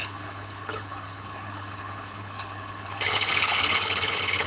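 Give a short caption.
Wood lathe running with a steady low hum while a hand-held turning tool scrapes and cuts the spinning wooden spindle.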